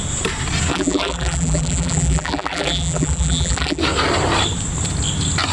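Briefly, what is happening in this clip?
Crickets chirping in a steady, high-pitched chorus, with a low rumble underneath and a few short knocks and scrapes as a large aluminium pot of biryani is opened and handled.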